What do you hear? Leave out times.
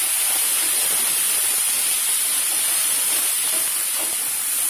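Broccoli and carrot pieces sizzling and hissing steadily in hot oil in a frying pan.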